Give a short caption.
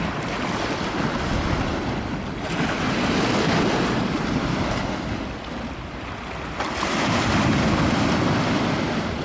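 Sea waves breaking and washing up a beach, with two louder surges of surf.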